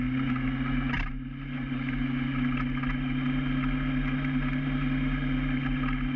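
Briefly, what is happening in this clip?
Honda Hornet motorcycle engine running under way with wind noise on the microphone.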